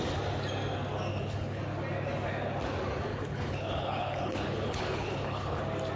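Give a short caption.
Table tennis balls clicking off paddles and tables as irregular single sharp ticks, over a steady low hum and the chatter of a busy hall.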